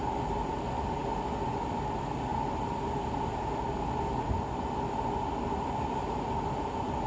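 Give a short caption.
Cabin noise of a Siemens C651 metro train running at speed: a steady rumble from wheels and rails, with a whine from its GTO-VVVF traction equipment that slowly falls in pitch.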